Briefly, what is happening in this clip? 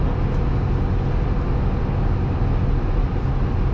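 A car in motion, heard from inside the cabin: a steady, unbroken low drone of engine and tyre noise.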